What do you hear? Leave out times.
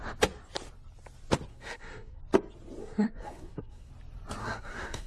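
Things knocking and sliding on wooden shelves as they are rummaged through: a string of sharp knocks and clatters with rustling between.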